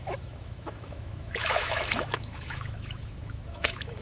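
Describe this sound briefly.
A person wading through shallow water, with runs of splashing and sloshing steps and water trickling between them.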